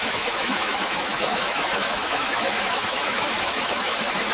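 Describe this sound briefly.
Forest stream rushing over rocks.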